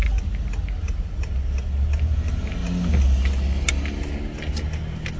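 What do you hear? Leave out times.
A car running, a heavy low rumble that swells and eases, with scattered clicks and knocks over it.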